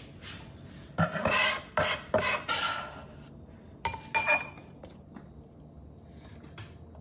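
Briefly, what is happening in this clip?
Chef's knife chopping on a wooden cutting board.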